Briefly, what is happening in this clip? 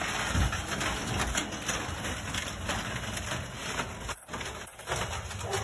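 Truck-mounted compactor's spiked roller wheel crushing wooden pallets in a steel dumpster: wood cracking and splintering over the steady running of the truck's engine.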